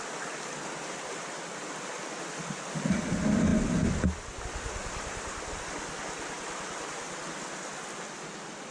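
A steady rushing hiss of outdoor background noise, broken about two and a half seconds in by a second-long low rumble of wind buffeting the microphone that cuts off suddenly.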